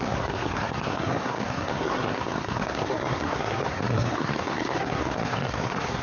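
Steady rain falling, a dense, even patter of drops.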